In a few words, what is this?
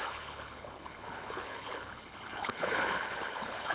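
waves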